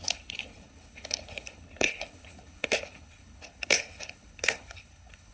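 Silicone bubbles of a pop-it fidget spinner pressed in with a finger: five sharp pops about a second apart, starting about one and a half seconds in, after some faint handling rustle.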